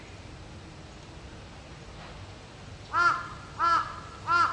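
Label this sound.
crow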